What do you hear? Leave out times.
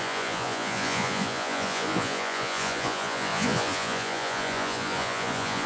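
Shallow stream running over rocks: a steady rush of flowing water, with a few short splashes in the last part as hands grope in the water along the bank.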